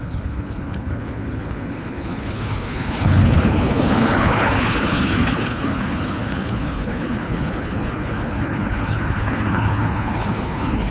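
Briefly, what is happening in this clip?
Roadside outdoor ambience: a steady low traffic rumble with scattered small chirps and ticks.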